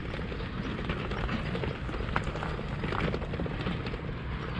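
Bicycle tyres rolling over a gravel path: a steady crunching crackle made of many small clicks, with one sharper click about two and a half seconds in.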